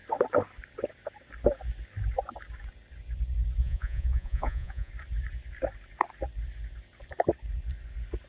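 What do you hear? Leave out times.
Garden pond ambience: water moving, with scattered small knocks, pops and splashes.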